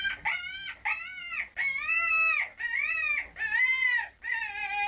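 A rapid series of high-pitched animal calls, each rising and then falling in pitch, with a longer call about two seconds in.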